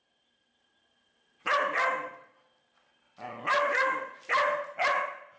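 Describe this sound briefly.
Large black dog barking repeatedly at a turtle, in quick runs of two to five barks separated by short pauses.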